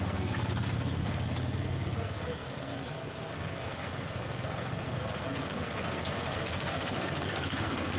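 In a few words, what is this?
vehicle engine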